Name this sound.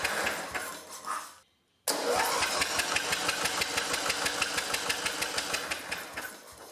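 engine starter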